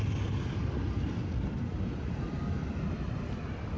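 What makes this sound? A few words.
engine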